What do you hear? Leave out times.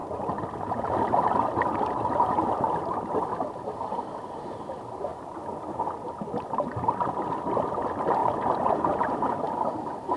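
Scuba regulator exhalations heard underwater.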